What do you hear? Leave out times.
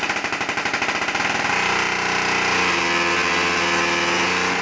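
Solid-state Tesla coil firing.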